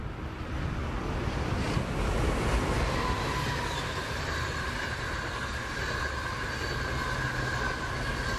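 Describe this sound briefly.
Container freight train running past on the rails, with a steady rumble and clatter of the wagons.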